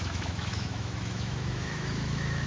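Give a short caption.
Shallow river water splashing and trickling around a wading elephant and man, with a few sharper splashes.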